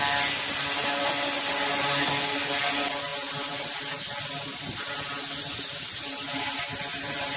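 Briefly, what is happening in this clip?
300 W pulsed fiber laser cleaner running as it burns paint and rust off metal: a steady buzz with a high hiss over it.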